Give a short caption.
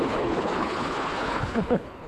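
Colorado River water rushing steadily.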